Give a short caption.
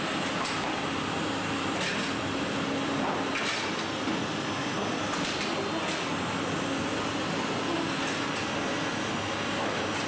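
Olive mill machinery running with a loud, steady noise and a low hum. Several sharp knocks and clatters are scattered through it as round filter mats of olive paste are handled and stacked on the press trolley.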